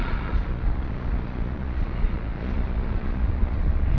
中山區正守里, Taipei City - walking in the Street
walking in the Street, Birds sound, Traffic Sound
Please turn up the volume a little. Binaural recordings, Sony PCM D100+ Soundman OKM II
Taipei City, Taiwan